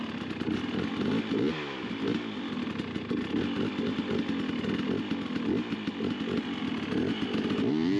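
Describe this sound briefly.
KTM XC 300 TBI two-stroke dirt bike engine revving up and down in short, uneven bursts of throttle at low speed.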